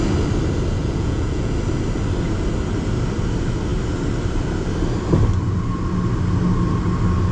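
Car travelling at highway speed, heard from inside: a loud, steady rumble of road and wind noise. About five and a half seconds in, a steadier low hum joins it.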